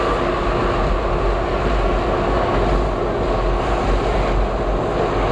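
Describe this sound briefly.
Toronto subway train running through a tunnel: a steady rumble of wheels and running gear on the rails.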